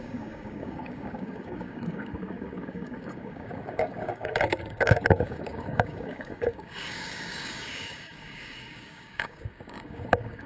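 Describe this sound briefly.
Diver breathing underwater.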